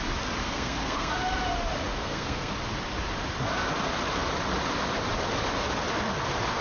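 Small waterfall and stream running over rocks, a steady rushing of water that grows louder and brighter about three seconds in.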